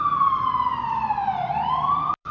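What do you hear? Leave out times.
Emergency vehicle siren sounding a slow wail.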